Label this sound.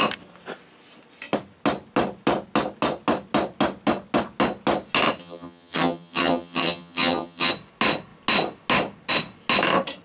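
hammer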